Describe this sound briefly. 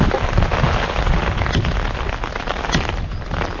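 Hatchet chopping a branch laid across a log.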